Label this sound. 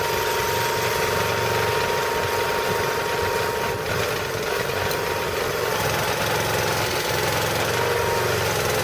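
small engine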